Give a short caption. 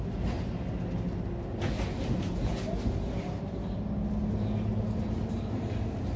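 A bus engine and drivetrain heard from inside the cabin: a steady low rumble with a whine that rises and falls several times as the bus speeds up and slows.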